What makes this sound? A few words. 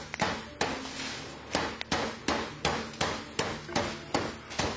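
hammer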